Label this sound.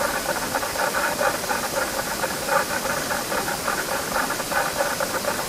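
room tone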